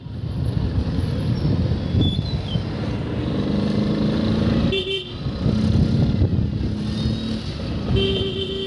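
Town street traffic: motor vehicle engines and road noise, with a vehicle horn honking briefly about five seconds in and again for over a second near the end.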